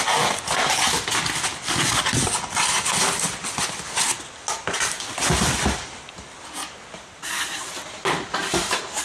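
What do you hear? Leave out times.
Cardboard shipping box and packing paper being handled.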